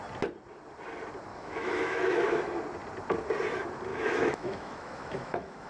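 Handling noise from a camera on a long pipe pole being pushed along inside a metal roof gutter: several sharp knocks and stretches of scraping and rubbing as the camera and pole bump against the gutter.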